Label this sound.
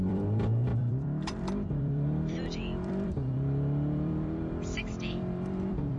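car engine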